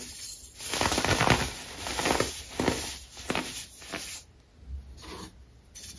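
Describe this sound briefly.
Compacted baking soda squeezed and crumbled between the fingers, giving repeated soft crunching bursts with quiet gaps between them and a few sharper cracks as clumps break.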